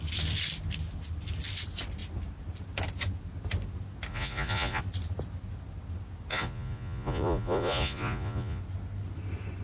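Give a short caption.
Bunch of keys jangling on the ring as the ignition key is worked, with sharp clicks.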